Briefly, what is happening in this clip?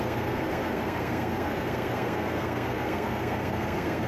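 Steady, loud drone of running diesel machinery in a ship's engine room, a low hum under a constant mechanical rush.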